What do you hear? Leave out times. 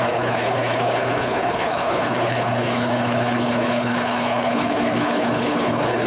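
Electric garage door opener running steadily as it raises a sectional garage door, a constant motor hum with the rattle of the door rolling up its tracks.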